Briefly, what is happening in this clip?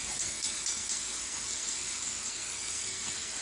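Kitchen faucet running a steady stream of water into a metal pot of raw chicken wings in the sink, filling it to cover the wings.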